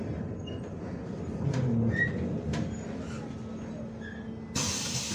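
Inside a MAZ-105 city bus, the diesel engine runs low and steady with a few faint clicks and rattles. About four and a half seconds in, a sudden steady hiss of compressed air starts, from the pneumatic door system at the stop.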